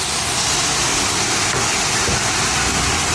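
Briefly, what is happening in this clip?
Soy-sauce glaze poured into a hot, oiled pan of fried tofu cubes, sizzling steadily and loudly as the liquid hits the hot oil.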